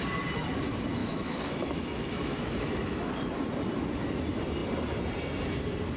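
Diesel locomotive running slowly past over the points, a steady low rumble of engine and wheels on rail, with a wheel click over a rail joint at the start.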